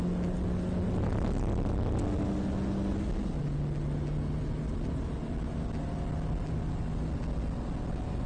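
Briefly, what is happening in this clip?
Renault Twingo 1.2-litre four-cylinder engine running hard at high revs, heard from inside the cabin over heavy road and tyre noise.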